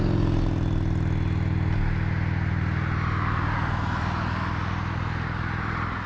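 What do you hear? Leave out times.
Diesel tractor-trailers, Kenworth semis, passing close on a highway one after another: deep engine drone with tyre and wind noise that swells and fades as each goes by.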